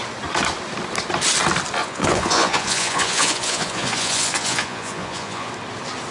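Handling noise from someone moving about: a few knocks and rustling, with one loud thump about two seconds in and a smaller knock near the end.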